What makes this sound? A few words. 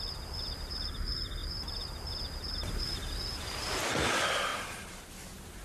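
insects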